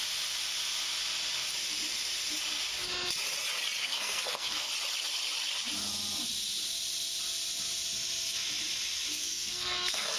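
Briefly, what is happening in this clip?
CNC plasma cutter's torch hissing steadily as its arc cuts steel plate, with a few sharp clicks.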